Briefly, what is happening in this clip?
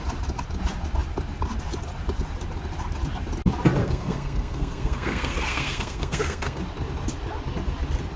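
Concrete being tipped from buckets into beam formwork.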